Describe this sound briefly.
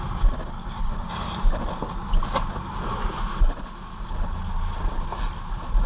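Steady low rumble aboard a fishing boat at sea, with a few sharp knocks and clatters from the ice-hold lid and plastic fish crates being handled on deck.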